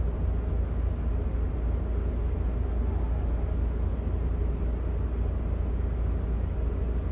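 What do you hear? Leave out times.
Steady, loud machinery drone with a deep rumble and a few faint steady tones: heavy deck machinery running as the derrick crane's boom is hoisted.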